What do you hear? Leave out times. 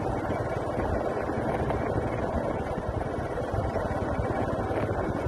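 Two-wheeler's engine running steadily while riding, with road and wind noise from the moving ride.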